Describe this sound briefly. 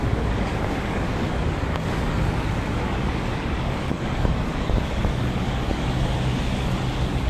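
Steady city traffic noise from a busy multi-lane road: cars and motorbikes passing with a low engine hum, and some wind on the microphone.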